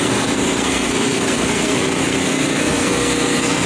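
An engine running steadily at constant speed, a drone of unchanging pitch and level.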